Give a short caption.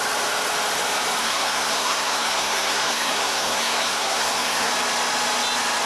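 Kubota ER470 combine harvester running under load, cutting and threshing flattened rice.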